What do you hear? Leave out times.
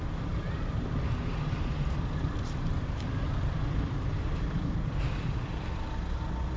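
Road traffic passing.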